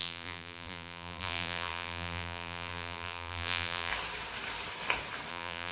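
Masala-coated prawns deep-frying in hot oil in a steel kadai: a steady sizzle with scattered crackles and pops as pieces are dropped in one by one.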